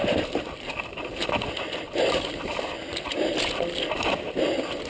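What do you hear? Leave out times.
Mountain bike riding down a dirt singletrack: tyre noise on the dirt, with many irregular rattles and knocks from the bike over bumps and roots, and wind on the microphone.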